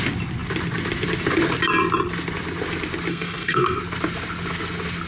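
Dry loose-leaf tea being poured from a paper bag into a glass teapot's metal infuser basket: a light rustle of leaves, with two sharp ringing clinks of the teapot about one and a half and three and a half seconds in.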